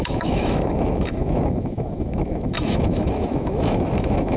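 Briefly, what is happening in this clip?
Wind buffeting an action camera's microphone: a loud, gusting low rumble that rises and falls throughout.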